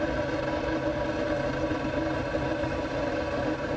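Steady mechanical hum of the rig driving hot exhaust out of a long metal exhaust pipe, an even drone at one fixed pitch.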